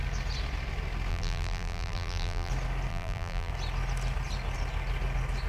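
Steady low machine hum, like a running motor, with faint high bird chirps now and then.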